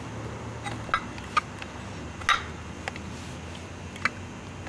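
A few sharp, irregular clicks and knocks from the opened-up foot pedal of an electric pottery wheel being pressed and its linkage worked up and down. The loudest knock comes about two and a half seconds in. A part in the linkage is loose and not grabbing.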